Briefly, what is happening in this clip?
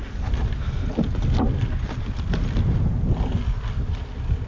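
Wind buffeting an action camera's microphone during a mountain-bike ride, a continuous low rumble. Over it come knocks and rattles of the bike over bumps.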